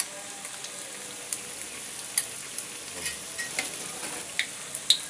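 Battered fritters deep-frying in a wok of hot oil: a steady sizzle with sharp spitting pops about once a second.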